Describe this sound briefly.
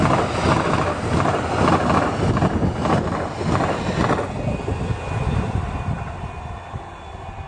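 A Greater Anglia multiple-unit passenger train passing at speed.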